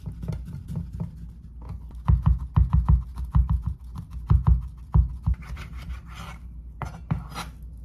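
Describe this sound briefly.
Kitchen preparation sounds.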